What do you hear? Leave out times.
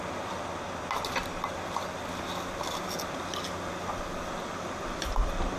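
Scattered sharp metallic clinks and knocks, steel on steel, about a dozen spread unevenly, as a hot bar is worked under a fly press and the tooling and tongs are handled on the press bed.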